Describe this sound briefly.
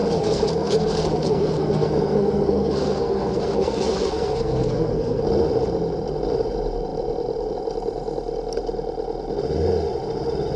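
Motorcycle engine running under steady wind and road noise from a bike-mounted camera while riding, the engine note shifting up and down with changes in speed.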